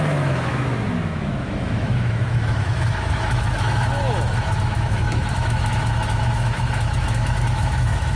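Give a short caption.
Airboat engine and propeller running steadily.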